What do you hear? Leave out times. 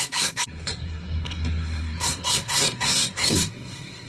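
Abrasive hand strokes on a wooden board, like sanding or rasping.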